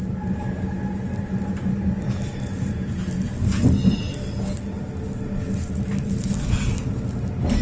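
SBB passenger train running, heard from inside the carriage: a steady low rumble of the wheels on the rails with a faint hum. It grows briefly louder about four seconds in and again near the end.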